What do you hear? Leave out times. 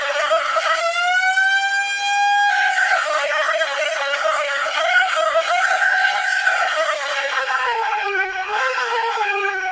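Vintage police car siren wailing. Its pitch wavers and climbs to a held high note.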